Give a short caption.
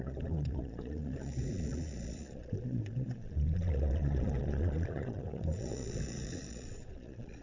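Underwater sound picked up through a camera housing.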